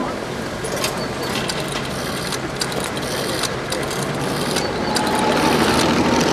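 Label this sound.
car engine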